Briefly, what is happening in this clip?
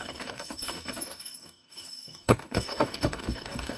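A mechanical bell ringing, its hammer clattering rapidly on the metal.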